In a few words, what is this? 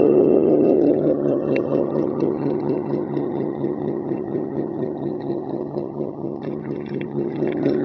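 RC truck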